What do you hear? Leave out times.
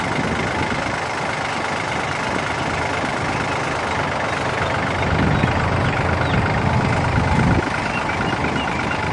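John Deere compact tractor with a front loader.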